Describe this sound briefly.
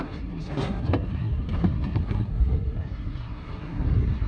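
Rustling and crackling of a stiff black plastic membrane being handled, with scattered clicks and scuffs, over a steady low rumble.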